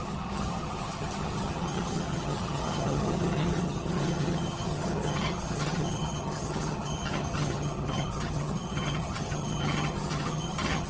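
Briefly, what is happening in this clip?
BN GTL8 tram running along the track.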